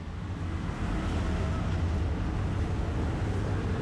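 Steady low rumble of street background noise, building over the first second and then holding level.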